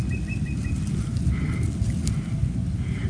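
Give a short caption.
Low, steady rumble of wind on a phone microphone outdoors.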